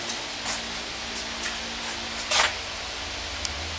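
A steady low hum with a brief rustle about two and a half seconds in and a few faint ticks.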